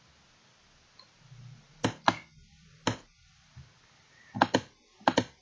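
Computer mouse button clicking: about seven sharp clicks in the second half, several in quick pairs, as points of a line are placed in a drawing program.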